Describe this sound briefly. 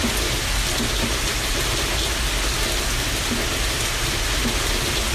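A steady, even hiss of background noise, like rain, with a few faint scattered ticks.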